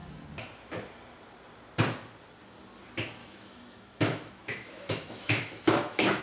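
A series of sharp thumps from performers moving on a staircase. A few come scattered at first, then a faster run of about two or three a second near the end.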